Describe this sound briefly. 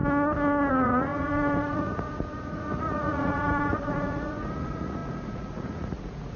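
Film background score.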